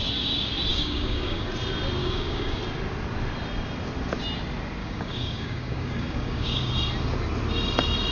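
Steady street traffic rumble, with several short high-pitched tones and a few sharp clicks over it.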